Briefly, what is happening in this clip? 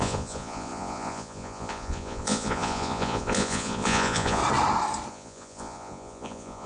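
Cooking-apple pieces bubbling in a stainless steel saucepan.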